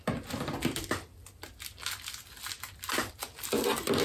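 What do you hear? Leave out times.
Bubble wrap and plastic packaging being pulled and torn open by hand: irregular crinkling and tearing.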